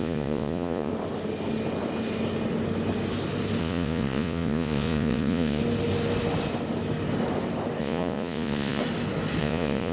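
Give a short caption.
Claas Jaguar 850 forage harvester running steadily while chopping corn for silage, a continuous machine drone with a steady hum that swells and fades slightly, as the chopped crop is blown from the spout into a truck alongside.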